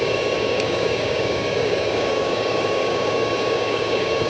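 CB linear amplifiers and their 50-amp power supply making a steady rushing, fan-like noise with a thin, steady whine on top; the owner calls it noise from amps struggling on only a 50 amp supply.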